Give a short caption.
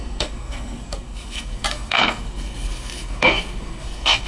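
Palette knife scraping and gathering linseed-oil pigment paste on a glass slab, and a glass muller rubbing over it, in a run of short scrapes and clicks.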